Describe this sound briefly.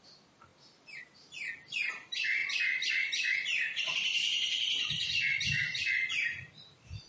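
A bird chirping in a fast run of high notes that swells into a continuous trill.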